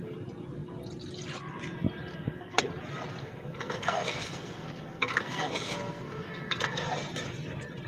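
Metal spoon stirring chicken and spices in a pot over a wood fire: patches of hissy sizzling with a few sharp clinks of the spoon against the pot.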